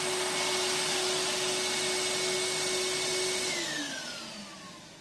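Bench belt sander running with a steady motor whine, then switched off about three and a half seconds in, its pitch falling as the motor winds down.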